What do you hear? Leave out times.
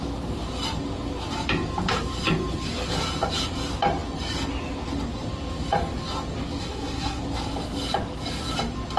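A spatula stirring and scraping a thick, gritty paste of potassium nitrate and melted sorbitol rocket propellant around a nonstick frying pan. There are irregular sharp knocks of the spatula against the pan.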